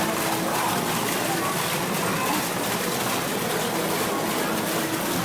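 Steady rush and splash of an artificial waterfall pouring into a fish pond.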